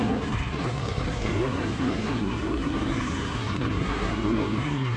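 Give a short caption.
Yamaha two-stroke dirt bike engine, heard from on the bike, revving hard and shifting around a motocross track: the pitch climbs and drops back again and again, over a steady rush of wind and track noise.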